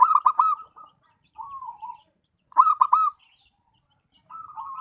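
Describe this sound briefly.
Zebra dove (perkutut) cooing.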